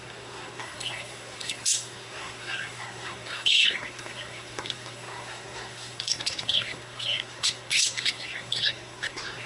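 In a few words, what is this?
budgie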